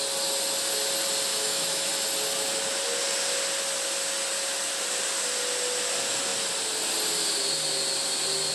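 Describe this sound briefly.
Long-reach pole drywall sander running steadily as it sands plastered wall joints, together with the dust-extraction vacuum on its hose; a steady whine whose pitch drifts slowly up and down.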